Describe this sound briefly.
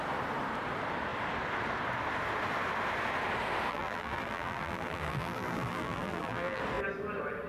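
Diesel locomotive running as it approaches hauling a rake of coaches, its engine note mixed with wheel and rail noise.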